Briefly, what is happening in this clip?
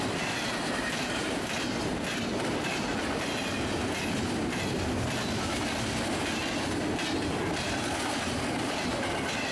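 CSX double-stack container train's well cars rolling past fast: a steady rumble of steel wheels on rail with rapid clicking over the rail joints, and a faint high wheel squeal that comes and goes.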